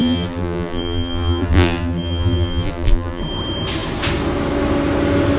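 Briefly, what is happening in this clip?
Diesel engine of a Kenworth T800 dump truck running, heard from inside the cab while the dump body is up.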